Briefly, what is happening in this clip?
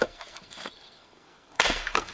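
Axe splitting firewood rounds on a chopping block.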